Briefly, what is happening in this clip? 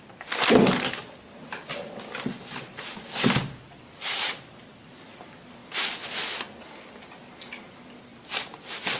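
Dog gnawing on a large raw soup bone: irregular crunches and knocks as its teeth work the bone and the bone shifts against the floor.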